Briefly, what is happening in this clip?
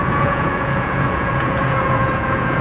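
Konstal 102Na tram running, heard from inside the car: a steady rumble of wheels on the rails under a motor and gear whine.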